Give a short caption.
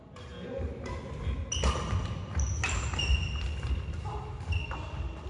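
Badminton rally.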